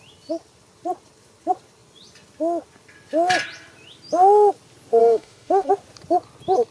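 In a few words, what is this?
vocalization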